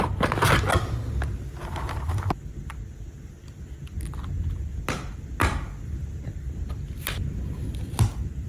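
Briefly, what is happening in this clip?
A cardboard cosmetics box and a plastic cushion compact being handled.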